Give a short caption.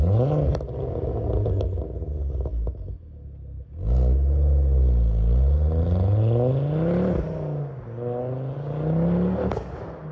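Ford Focus ST225's turbocharged five-cylinder engine through a Mongoose Section 59 cat-back exhaust, revving and accelerating hard. The pitch climbs in about seven sweeps, with a sharp crack at several of the breaks between them.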